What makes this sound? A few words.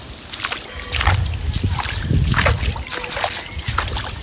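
wind noise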